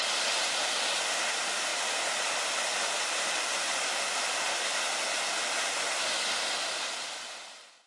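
Steady rush of a waterfall's cascading water, fading out about seven and a half seconds in.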